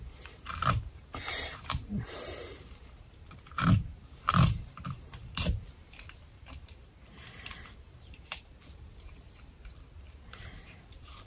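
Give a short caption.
Small fish knife cutting a bream fillet on a wooden bench top.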